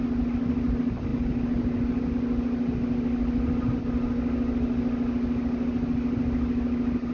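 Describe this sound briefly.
Steady mechanical hum of a running motor, one constant pitch with a low rumble beneath it.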